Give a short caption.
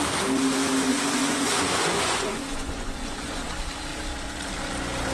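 ATAC-V Patrol's diesel engine working under load with a steady whine as its tires churn through soupy swamp mud, the tires short of grip.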